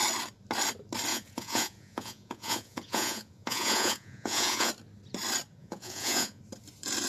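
Bare hands scraping and crumbling clumps of dry red soil: an irregular run of short gritty scrapes, roughly two a second.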